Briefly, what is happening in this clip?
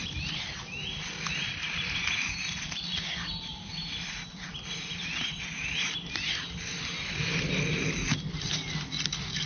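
Bushcraft knife shaving thin curls down a dry wooden stick, one stroke after another, as a feather stick is carved, with birds calling.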